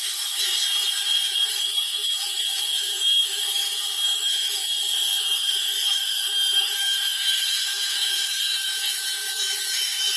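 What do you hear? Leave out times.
High-speed handheld rotary grinder running steadily with its burr cutting into the magnesium VW transmission case, grinding clearance for a 200 mm 12-volt flywheel. A steady high whine with a loud hiss over it, the pitch dipping slightly as the burr bites.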